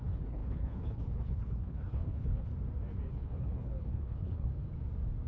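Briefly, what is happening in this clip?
City street traffic heard from a moving bicycle, under a steady low rumble of wind on the microphone.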